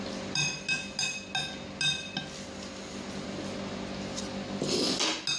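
Metal spoon clinking against a glass mixing bowl while stirring a tuna mixture: about six short ringing clinks in the first two and a half seconds, then a softer scrape about five seconds in.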